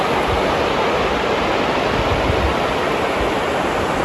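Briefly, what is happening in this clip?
Steady rushing noise of flowing river water.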